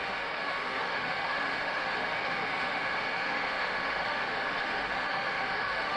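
Colchester centre lathe running steadily, turning its test piece, with a steady whine over the machine noise.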